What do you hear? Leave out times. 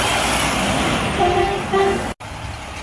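Mack garbage truck's diesel engine running close by with a steady low rumble.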